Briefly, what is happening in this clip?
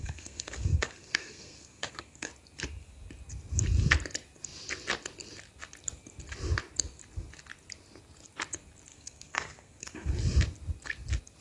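Close-up chewing and crunching of roasted clay: faint, crisp crunching clicks throughout.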